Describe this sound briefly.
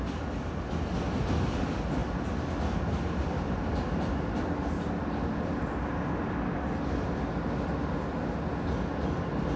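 Inside a moving R160 New York City subway car: steady rumble and rail noise.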